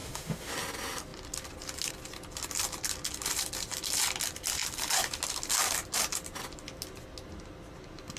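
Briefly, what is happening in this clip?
Foil trading-card pack wrapper being torn open and crinkled in the hands.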